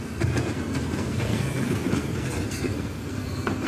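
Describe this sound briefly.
Komatsu PC130 hydraulic excavator's diesel engine running, swelling louder several times as it takes load working the boom and bucket in a gravel pile, with a few sharp knocks.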